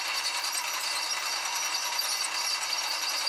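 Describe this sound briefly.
Fiat 120C crawler working under load with disc harrows, its engine running steadily along with the clank of its steel tracks.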